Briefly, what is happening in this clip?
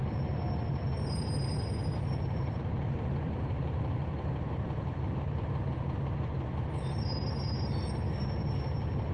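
Cummins ISL9 inline-six diesel of a NABI 416.15 transit bus, heard on board, running steadily.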